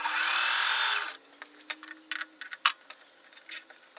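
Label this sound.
sewing machine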